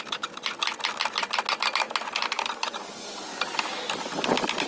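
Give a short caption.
Hand socket ratchet clicking in fast runs, several stretches of rapid clicks with short pauses between, as the small bolts around the edge of the evaporator case are backed out.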